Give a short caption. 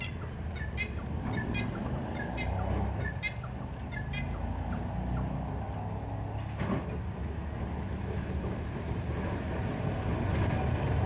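Tramcar wheels and running gear of Milan tram 1692 and ballast motor 99u rolling along the track.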